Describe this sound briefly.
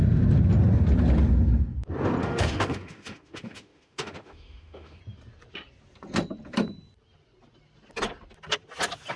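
Metal clanks, clicks and knocks from the folding mobile cart of a SawStop Jobsite Saw PRO as it is worked by hand, including its foot-pedal release.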